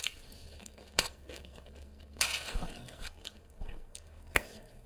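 Mouths chewing and biting spicy buff chowmein noodles, with scattered sharp mouth clicks and short wet bursts.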